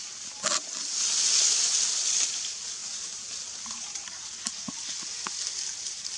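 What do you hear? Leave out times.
Outdoor ambience: a high hiss that swells and fades several times.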